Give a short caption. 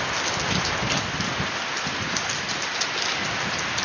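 Steady rain falling, an even hiss with many individual drops ticking close by.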